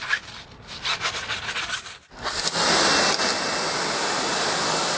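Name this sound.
tire scrubbing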